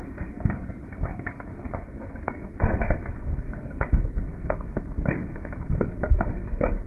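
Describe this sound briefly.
Car tyre slowly rolling onto a frosted cake on asphalt: faint, irregular crackles and creaks as the cake and its foil board are crushed.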